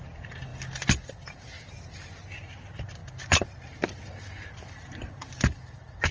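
A knife shaving curls down a wooden stick to make a feather stick: a handful of short, sharp clicks, one every second or so, the loudest about a second in.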